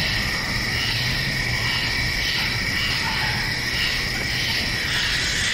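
Insects chirping steadily, with a short chirp repeating about twice a second over a continuous trill.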